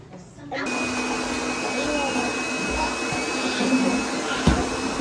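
A small electric motor running steadily with a constant whine, starting suddenly about half a second in. One dull knock comes near the end.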